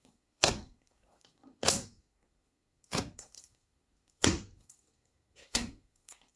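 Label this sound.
slime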